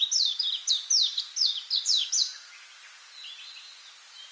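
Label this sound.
bird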